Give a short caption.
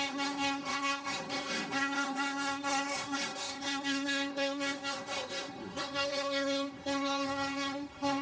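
Tractor-trailer air horns sounding together in a long, held chord of several steady tones.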